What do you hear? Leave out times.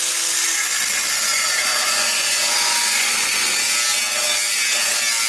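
Angle grinder with a cut-off disc cutting through the rusty steel rear crossmember of a Land Rover Defender 110: a steady loud grinding screech of the disc in the metal.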